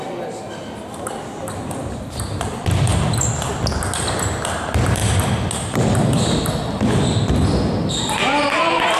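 Table tennis rally: a celluloid or plastic ball ticking off bats and table in a run of sharp clicks, with several heavy thuds in the middle of the rally. Voices take over near the end as the point finishes.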